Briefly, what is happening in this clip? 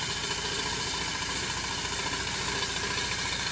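Two-wheel power tiller's single-cylinder diesel engine running steadily as the tiller is driven across a wet field.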